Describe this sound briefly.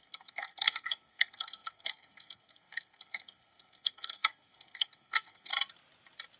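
Raindrops and drips striking a hard surface close to the microphone.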